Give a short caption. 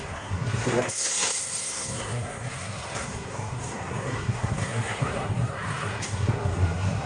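Double-stack intermodal freight cars rolling past: a steady rumble of steel wheels on rail.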